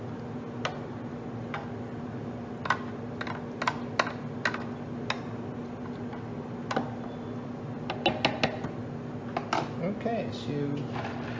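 Light, irregular clicks and taps of a clear plastic food container on a wooden cutting board as fish pieces are turned and pressed in a marinade, with two brief clusters of quicker taps. A steady low hum runs underneath.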